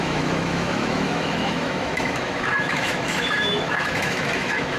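Long metal ladle working a large metal pot of chai: tea poured back in a stream, then a run of sharp metallic clinks and knocks with a brief ringing tone from about one and a half seconds in, over a steady hiss.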